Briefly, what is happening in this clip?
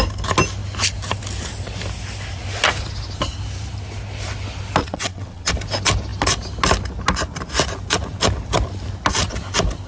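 Chef's knife chopping garlic cloves on a wooden cutting board: a few scattered knocks of the blade on the board.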